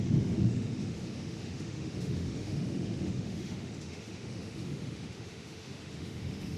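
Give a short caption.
Steady rain hissing down.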